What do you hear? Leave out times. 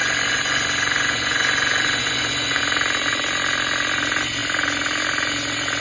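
Cordless drill motor running steadily, spinning a wooden spoon chucked in it to beat egg whites in a glass bowl.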